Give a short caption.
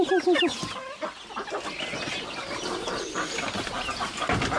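Chickens clucking.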